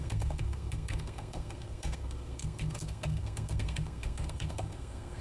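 Typing on a computer keyboard: a run of quiet, irregular key clicks as a password is entered.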